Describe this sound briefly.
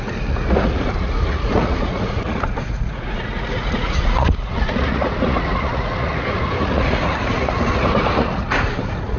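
Small electric RC crawler's motor and gear whine with stones crunching and knocking under its tyres, slowed to half speed.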